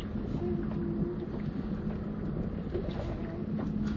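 Steady low motor rumble with a constant low hum, and a brief higher tone about a second in.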